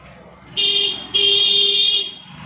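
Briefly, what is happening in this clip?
Stick arc welding on a stainless steel railing tube.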